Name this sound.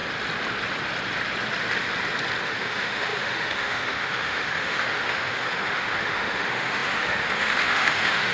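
waves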